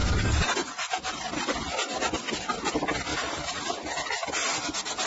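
A low hum stops abruptly about half a second in. Then a cloth rubs faintly over the waxed wood of a drawer, with a few light clicks and a small knock about four seconds in.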